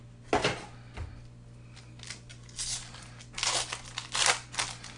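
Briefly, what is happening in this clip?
Plastic shrink wrap and foil card-pack wrappers crinkling and tearing in the hands, in irregular rustling strokes, over a steady low hum.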